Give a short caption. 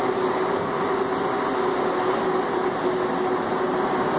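Large bus diesel engine running steadily at idle close by.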